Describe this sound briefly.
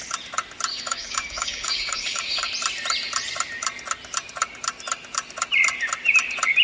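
A clock ticking steadily as a countdown-timer effect, over a background of chirping calls.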